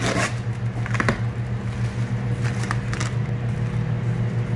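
Clear plastic packing tape being pulled off a shipping box lid and handled, with short bursts of crackling and rustling. A steady low hum runs underneath.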